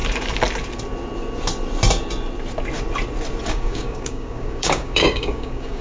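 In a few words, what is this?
pouring liquid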